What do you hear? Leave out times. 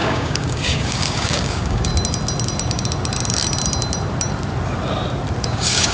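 A fishing reel being cranked in several short spells, its gears giving a fast ticking whir as the line is wound in.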